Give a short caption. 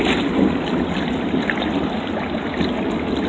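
Water rushing and lapping along the hull of a DS16 sailboat under sail, with wind buffeting the microphone.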